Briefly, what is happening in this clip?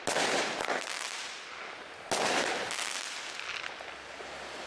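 Pyroweb Edition "Fusion" fireworks battery firing its shots one after another.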